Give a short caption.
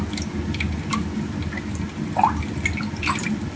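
Water in a small tank being stirred by a pike fly drawn through it.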